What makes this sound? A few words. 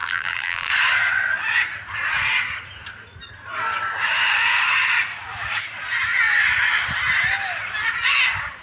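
birds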